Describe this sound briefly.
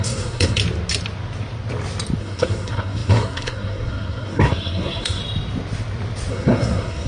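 Handling noise: scattered light clicks and knocks from a plastic-housed circuit board and multimeter probes being moved and set against it, over a steady low hum.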